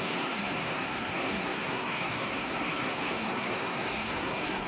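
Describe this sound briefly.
A freshly serviced 6105-series Chinese six-cylinder diesel engine of a generator set, running steadily at constant speed.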